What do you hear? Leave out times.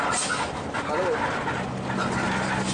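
Inside the cabin of a moving Mercedes-Benz 1521 intercity bus: the engine runs steadily under road noise, with frequent short rattles and knocks from the cabin.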